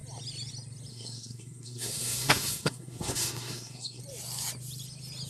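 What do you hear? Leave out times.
Outdoor ambience at a grassy marsh edge: a steady low hum and a thin high-pitched steady tone, with faint scattered chirps.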